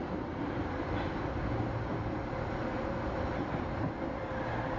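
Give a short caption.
Osaka Metro 25 series subway train running between stations, heard from inside the car.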